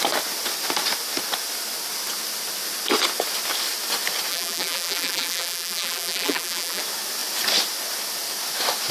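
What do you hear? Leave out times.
Origami paper crinkling and rustling as it is folded, creased and fitted together by hand, in irregular small crackles and clicks over a faint steady hiss.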